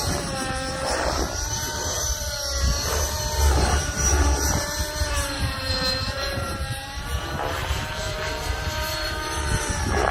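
Nitro RC helicopter in flight: its O.S. .55 two-stroke glow engine with tuned pipe runs at high revs while the rotors spin. The engine note wavers up and down in pitch as it manoeuvres.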